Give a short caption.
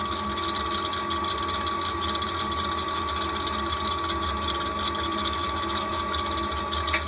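Demolition derby truck's engine idling steadily, heard from inside the stripped cab, with a steady high whine over it.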